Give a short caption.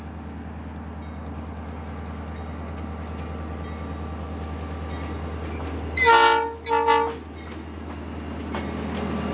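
Diesel locomotives of a passenger train approaching, an EMD GP35 leading, its engine drone growing louder.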